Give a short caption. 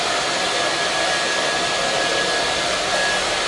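Handheld hair dryer blowing steadily on a dog's coat, a constant airy rush with a steady high whine.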